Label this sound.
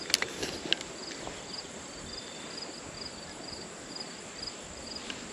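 insect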